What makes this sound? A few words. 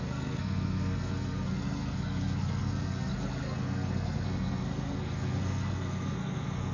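lawn mower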